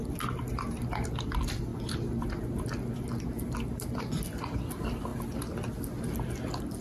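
A Border Collie licking and smacking sticky peanut butter off a metal spoon: faint, irregular wet clicks of tongue and mouth.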